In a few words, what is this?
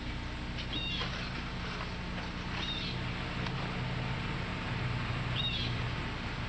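chirp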